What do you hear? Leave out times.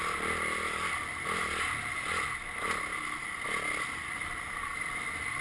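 Dirt bike engine running as it is ridden along a trail, the sound shifting irregularly with throttle and terrain.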